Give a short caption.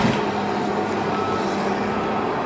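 Heavy diesel feller buncher running steadily, its engine holding a low, even hum.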